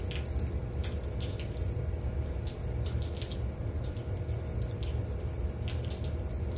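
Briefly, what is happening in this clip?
Steady rain, with many close drops and drips striking in quick, irregular ticks over a faint steady hum.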